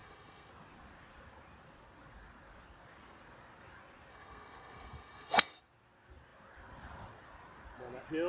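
A driver striking a golf ball off the tee: one sharp crack about five and a half seconds in. Steady wind noise on the microphone runs underneath.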